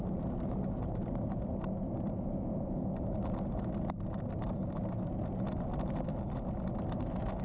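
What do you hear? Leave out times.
Steady wind rushing over the microphone of a moving bicycle, with the low rumble of the tyres rolling on the trail underneath.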